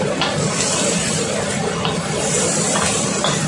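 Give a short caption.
Sliced vegetables sizzling in a wok while a wooden spatula stirs and tosses them, with scattered light knocks and scrapes of the spatula on the pan.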